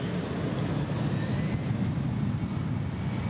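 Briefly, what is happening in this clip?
Twin-engine jet airliner's turbofan engines spooling up.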